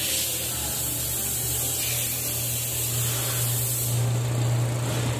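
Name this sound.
machinery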